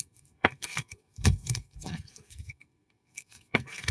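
Trading cards and rigid clear plastic top loaders being handled: cards sliding into and against the plastic holders, making a run of short sharp clicks and scrapes, busiest in the first two seconds.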